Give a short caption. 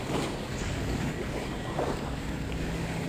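Small waves lapping and splashing in shallow sea water right at the microphone, with some wind on the microphone.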